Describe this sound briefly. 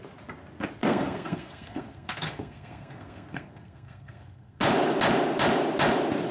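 Gunshots from an AR-style semi-automatic rifle fired from prone.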